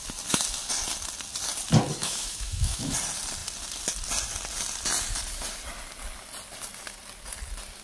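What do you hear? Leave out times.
Shashlik grilling over a fire, a steady hissing sizzle with scattered sharp crackles.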